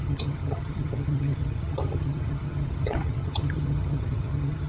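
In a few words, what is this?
relay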